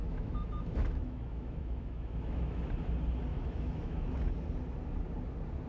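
Steady low rumble of a small 1-ton truck driving at road speed, engine and tyre noise together, with a single short knock about a second in.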